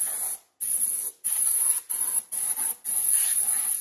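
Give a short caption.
Compressed-air blow gun blowing grinding dust off a surface grinder's magnetic chuck.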